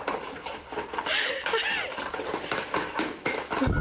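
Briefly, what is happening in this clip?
Small dogs eating dry kibble from plastic bowls on a tiled floor: a rapid, irregular run of clicks and clatters from kibble and bowls on the tiles.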